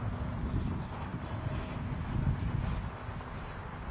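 Wind buffeting the microphone outdoors, an uneven, gusty low rumble.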